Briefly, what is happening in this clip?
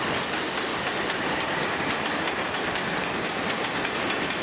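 New York City subway train of R142 cars running past on an elevated track: a loud, steady rumble and rattle of wheels over the rails, with clicks from the rail joints.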